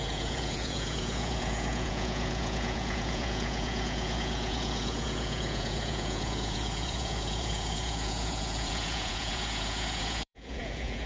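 Old tractor's engine idling steadily close by, with a brief dropout near the end.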